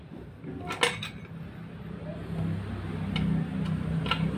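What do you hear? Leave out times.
A long steel rod worked inside a manual transmission's aluminium case during disassembly, making irregular sharp metallic clinks and taps against the shift rails and gears.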